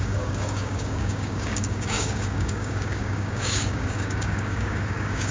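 Two dogs nuzzling and sniffing at each other: faint sniffs and soft scuffling, a couple of short sniff-like bursts, over a steady low hum.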